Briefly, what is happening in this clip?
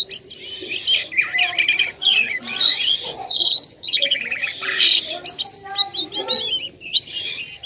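Jalak kapas (white-shouldered starling) singing a continuous, varied run of rapid chirps and whistled sweeps, rising and falling in quick succession, with a toy-like quality to the voice.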